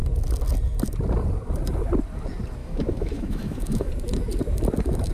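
Steady low rumble of wind on the microphone, with scattered short clicks and knocks as a baitcasting reel is cranked to bring in a hooked fish.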